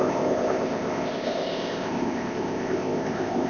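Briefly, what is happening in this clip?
Passenger train running along the track, heard from on board: a steady rumble with a faint whine that drifts slowly up and down in pitch.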